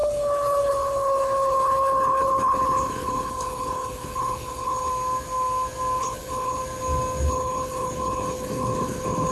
Sound effects > Objects / House appliances
MOTRSrvo-Samsung Galaxy Smartphone, CU Servo Motor, Bed, Raise, Creaks Nicholas Judy TDC
A bed servo motor raising with creaks.
bed, creak, motor, Phone-recording, raise, servo